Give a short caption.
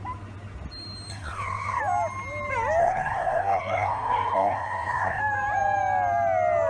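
Wolf pups howling together, several high, wavering voices overlapping.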